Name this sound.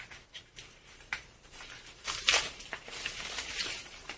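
paper box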